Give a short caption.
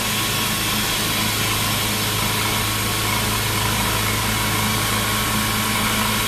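Bed mill spindle running with a 3/8-inch end mill taking the finish cut around a circular pocket in aluminum: a steady whir and hiss with a low hum and a faint high tone, unchanging throughout.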